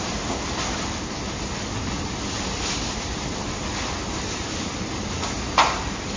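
Steady rushing noise, with a few light knocks and one sharp knock about five and a half seconds in, as workers handle sacks of chicken feed.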